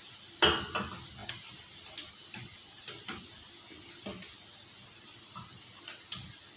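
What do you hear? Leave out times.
Kitchen clatter as blanched bell peppers are lifted out of a steel pot and set into a glass bowl.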